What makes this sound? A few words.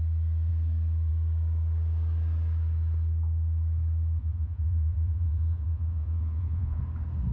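rumble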